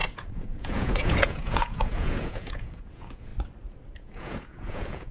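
Close-miked handling noises: clicks and crinkles from a clear plastic jar seal, and fingers picking through oil-coated crayfish tails on a plate. There is a dense stretch of rustling about half a second in and another shorter one near the end.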